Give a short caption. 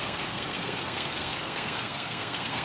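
Power loom running at speed: a loud, dense, steady mechanical clatter that never lets up.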